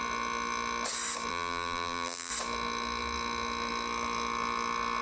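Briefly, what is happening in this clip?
The rotary compressor of a Samsung split air-conditioner outdoor unit runs on a test with a steady hum and high whine, working after a new thermal protector was fitted.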